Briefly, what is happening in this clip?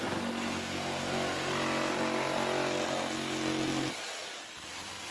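Corded power saw cutting through the plastic and foam lid of an ice chest.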